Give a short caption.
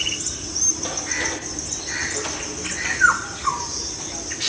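Several songbirds chirping and calling, with short downward-sweeping calls and fast high trills over a steady high insect-like hum.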